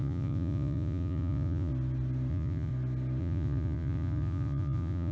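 Motorboat engine running at steady revs while the boat speeds along, with the rush of water and spray along the hull.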